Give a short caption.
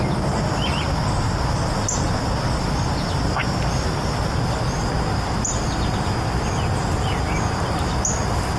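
Outdoor ambience: a steady high insect drone with a faint, evenly repeating chirp, scattered short bird calls, and a low rumble underneath. A few sharp clicks stand out.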